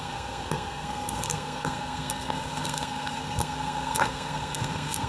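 Small plastic clicks from fingertips pressing and working around the edge of a Samsung Galaxy S4's plastic housing, about half a dozen spaced irregularly, the loudest near the end, over a faint steady hum.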